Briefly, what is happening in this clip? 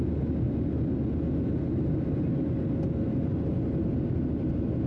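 Steady cabin noise of a jet airliner in cruise.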